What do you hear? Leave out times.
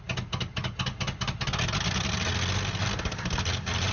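Dodge D300's slant-six engine firing on fuel poured into the carburettor: a first burst that fades.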